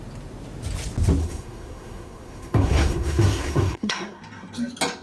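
Household items being handled and set down, with a clattering stretch in the middle and then several sharp separate knocks near the end.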